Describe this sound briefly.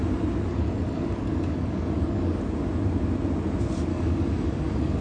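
Hydraulic excavator diesel engines running steadily at a low, even hum.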